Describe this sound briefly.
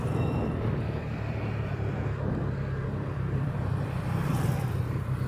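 Motorcycle engine running steadily while riding, a low even hum with a steady rush of noise over it.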